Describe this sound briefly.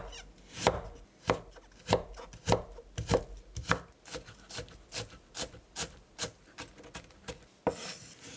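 Cleaver-style kitchen knife chopping carrots and mushrooms on a wooden cutting board.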